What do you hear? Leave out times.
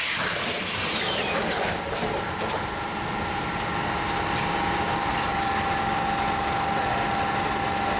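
Tram in motion: a steady motor whine.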